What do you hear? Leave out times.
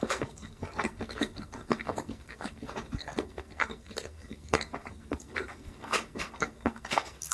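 Close-miked chewing of soft cake: a dense, irregular run of small mouth clicks and smacks, with a few louder bites.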